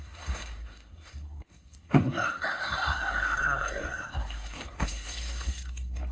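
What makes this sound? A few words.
rooster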